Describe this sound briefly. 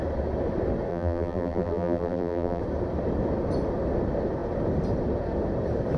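Running noise of a moving passenger train heard at an open coach doorway.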